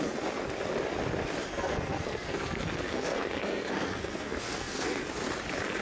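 Steady rushing noise of wind on the microphone mixed with a fat bike's wide tyres rolling over packed snow.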